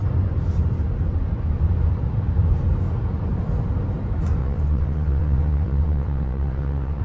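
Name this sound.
car interior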